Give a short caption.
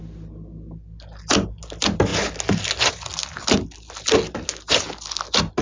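Glossy slime mixed with clay and floam beads being stretched, folded and pressed by hand: irregular crunching and crackling pops.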